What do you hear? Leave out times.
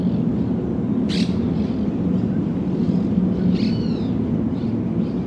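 A steady low rumble like a turbine running in place, holding one pitch with no rise or fall, which the recordist takes for a stationary turbine sound linked to 'the Hum'. Small birds chirp over it several times.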